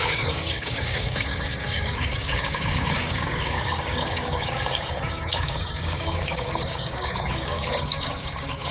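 A litre of water poured in a steady stream from a jug into a metal cooking pot of seared mutton pieces, splashing as the pot fills. The pouring stops shortly before the end.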